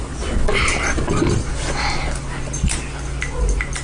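A pet dog making a short vocal sound about a second in, with a few light clicks as a felt-tip marker is handled.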